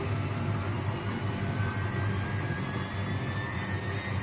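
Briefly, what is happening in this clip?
Luxor WM 1042 front-loading washing machine running, with a steady low hum.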